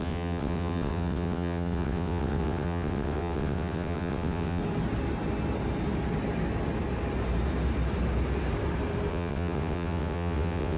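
Steady low rumble of city ambience heard from high above the streets, with a faint steady hum running through it.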